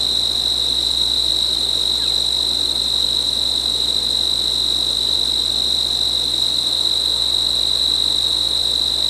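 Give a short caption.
Crickets trilling, one steady, unbroken high-pitched tone that never pauses, over a faint hiss of field ambience.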